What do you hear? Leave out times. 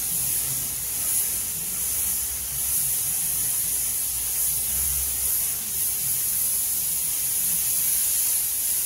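Gravity-feed compressed-air spray gun with a 1.8 mm tip spraying primer.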